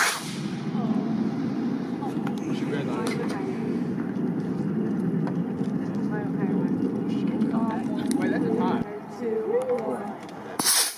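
A model rocket motor ignites and launches with a short, sharp hissing whoosh at the start. A steady low rumble with faint voices follows and stops abruptly near the end, and a brief sharp burst of noise comes just before the end.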